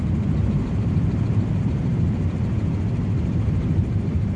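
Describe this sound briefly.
Helicopter cabin noise: a steady low drone from the rotor and engine.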